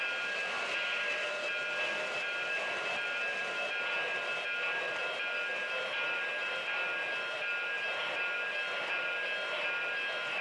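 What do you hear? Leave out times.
O-gauge model trains running on three-rail track.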